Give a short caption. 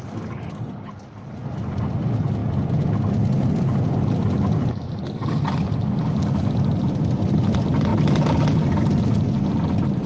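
A vehicle driving on an unpaved dirt road, heard from inside the cabin: a steady low rumble of engine and tyres.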